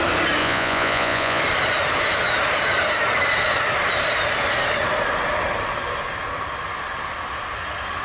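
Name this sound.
passenger train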